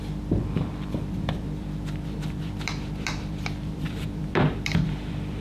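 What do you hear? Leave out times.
Pastillage being rolled out with a plastic rolling pin on a work table: irregular taps and knocks as the pin and tools are set down and picked up, with some rubbing between them, over a faint steady hum.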